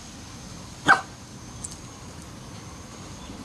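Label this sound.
dog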